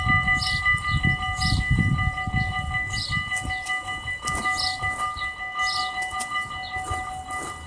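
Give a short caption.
Electric warning bells of a Dutch automatic half-barrier level crossing ringing steadily as the booms lower, several bell tones sounding together.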